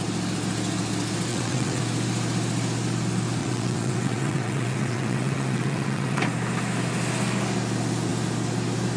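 A car driving at steady speed, heard from inside the cabin: a constant low engine hum with road noise. A brief click about six seconds in.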